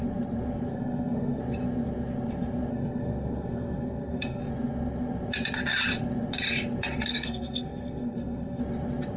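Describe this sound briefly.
Metal spoon clinking and scraping against a ceramic bowl in a few short clusters.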